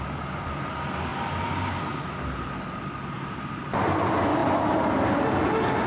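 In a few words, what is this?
road traffic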